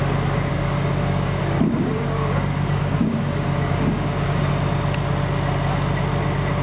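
Crane truck's engine running at a steady speed, a constant low drone, while the crane holds and lowers a heavy tank turret.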